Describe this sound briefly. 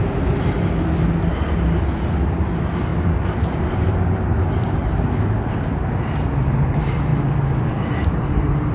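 A steady, high-pitched drone of insects calling without a break, with a low rumble underneath.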